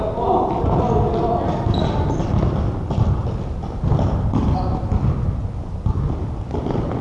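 A basketball bouncing on a hardwood gym floor in irregular thuds, with players' footsteps and indistinct voices of players and spectators, echoing in a large gym hall.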